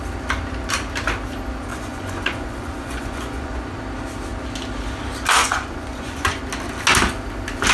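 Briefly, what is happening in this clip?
Parts of a replica pulse rifle being handled and fitted together: irregular clicks, clacks and knocks.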